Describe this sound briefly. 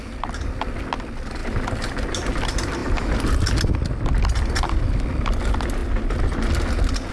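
Cannondale Claymore mountain bike descending a dirt trail: tyres rumbling over the ground, wind buffeting the handlebar-mounted camera, and frequent sharp clacks and rattles from the bike over bumps.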